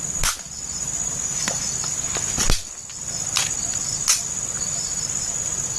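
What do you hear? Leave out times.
Steady high-pitched chirring of insects, crickets or cicadas.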